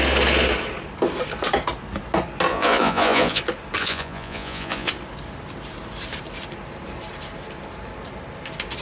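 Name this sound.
die-cutting machine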